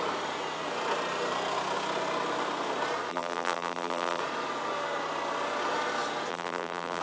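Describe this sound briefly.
A New Holland L425 skid steer's four-cylinder Wisconsin engine running steadily while the machine works, with whining tones that rise and fall and a few sharp metal clanks.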